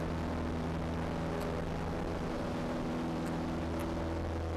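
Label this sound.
airplane engine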